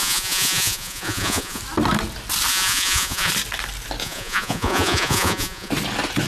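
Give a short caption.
Cardboard box and bubble wrap being handled, rustling and crinkling irregularly, with scattered sharp crackles.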